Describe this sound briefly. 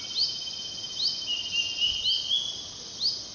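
Evening wildlife chorus.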